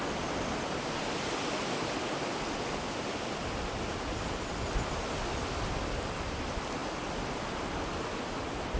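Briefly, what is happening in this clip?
Ocean surf breaking on a beach: a steady wash of noise.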